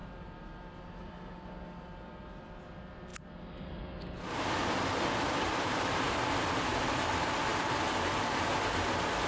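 Steady hum of a cruise ship's ventilation machinery with a few held tones and a single click about three and a half seconds in, then a sudden step up to a much louder, even rushing of air and fan noise.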